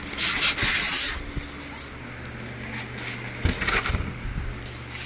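White foam packing rubbing and scraping against a cardboard box as the top foam piece is worked loose and lifted out, loudest in the first second or so, with another short scrape near the end.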